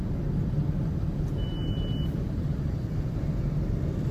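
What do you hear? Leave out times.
Steady low rumble of a moving vehicle driving through city traffic.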